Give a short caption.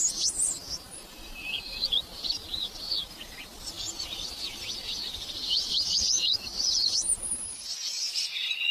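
Birds chirping in a dense run of quick, high notes and short glides, over a faint low rumble.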